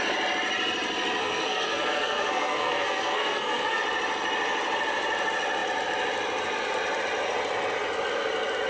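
Two USA Trains NW2 model diesel locomotives running steadily with a freight train on garden railway track, a continuous mechanical running sound with rattling.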